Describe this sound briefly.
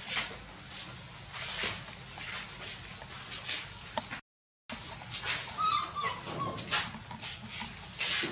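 Insects drone steadily at a high pitch, with scattered clicks and a few short squeaks.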